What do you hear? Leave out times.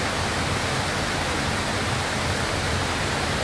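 Steady rushing of flowing stream water, an even hiss with no breaks or rhythm.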